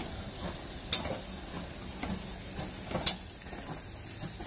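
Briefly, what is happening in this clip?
Steam hiss from the Great Western Railway Manor Class 4-6-0 steam locomotive No. 7820 Dinmore Manor as it runs into the platform.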